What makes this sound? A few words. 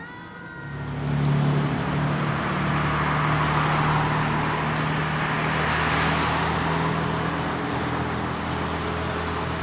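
fire engine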